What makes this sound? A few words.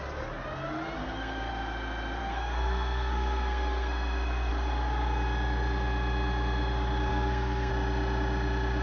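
tractor engine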